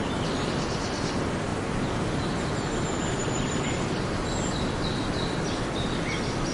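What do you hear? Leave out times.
Outdoor nature ambience.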